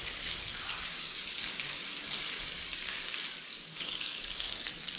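Water spraying from a hose, a steady hiss with fine pattering of drops, briefly easing a little after the middle.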